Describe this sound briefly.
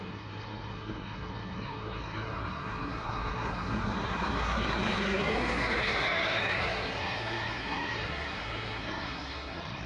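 A convoy of police riot-unit vans and buses driving past slowly with engines running, the engine and tyre noise swelling as each vehicle passes.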